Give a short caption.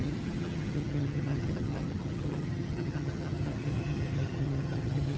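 Double-stack intermodal freight cars rolling past: a steady rumble of steel wheels on rail.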